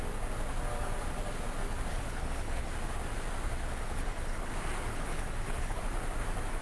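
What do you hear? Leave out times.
Busy city street noise.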